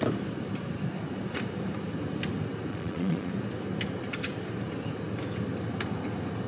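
Engine idling steadily, with scattered light metallic clicks and clinks of fittings being handled on the lift.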